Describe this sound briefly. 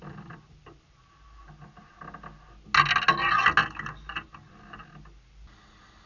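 Landing net pole and gear knocking and clattering against a small boat's hull and deck as a fish is netted.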